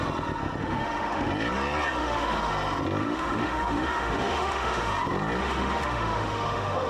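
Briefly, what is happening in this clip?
Trials motorcycle engine under a rider working a rocky section at low speed, the throttle blipped so the revs rise and fall again and again.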